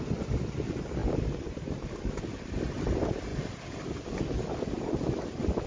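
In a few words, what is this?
wind noise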